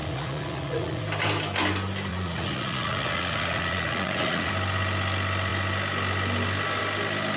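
Mini excavator's diesel engine running steadily as the machine swings. Two sharp knocks about one and a half seconds in.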